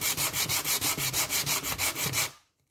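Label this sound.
hand sanding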